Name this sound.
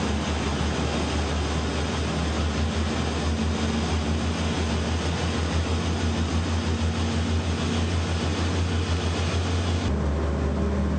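aircraft engine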